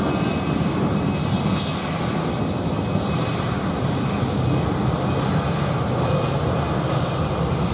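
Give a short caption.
Boeing 767-300's twin turbofan engines spooling up, with a steady low rumble.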